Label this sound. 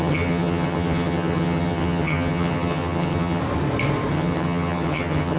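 phone beep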